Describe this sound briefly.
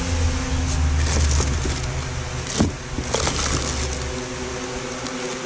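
Household items being rummaged through by hand in a cardboard box and a plastic bin: rustling plastic bags, shifting cords and boxes, and scattered sharp knocks. A steady machine hum runs underneath.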